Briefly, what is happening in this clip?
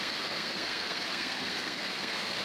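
Heavy rain and rainwater runoff flowing over a flooded dirt street, a steady even rush of water.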